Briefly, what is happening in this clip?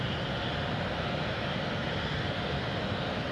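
Twin-engine jet airliner taking off at full thrust: a steady, loud jet-engine noise as it lifts off and climbs away.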